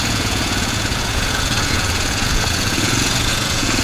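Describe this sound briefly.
Quad bike (ATV) engine running while riding a dirt trail, swelling and easing several times with the throttle. Short sharp knocks and rattles from the bumps come through now and then.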